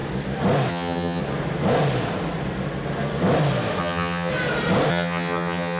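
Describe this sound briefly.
Suzuki GSX-R1000 World Superbike race engine being warmed up.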